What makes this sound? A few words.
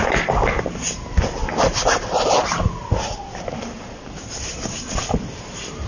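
makeup handling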